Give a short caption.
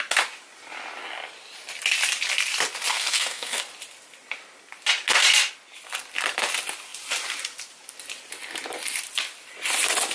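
Clear plastic shrink wrap being peeled and pulled off a MacBook Pro's cardboard box, crinkling and crackling in irregular bursts.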